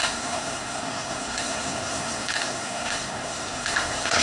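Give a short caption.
Hot glue gun being handled.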